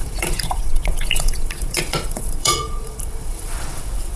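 A spoon stirring lemonade in a glass bowl: the liquid swirls and the spoon clinks against the glass several times. The loudest clink comes about two and a half seconds in and leaves a short ringing note.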